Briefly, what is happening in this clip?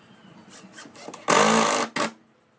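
Cordless drill boring pilot holes and driving screws into pallet-wood boards in short bursts. Several brief quieter runs come first.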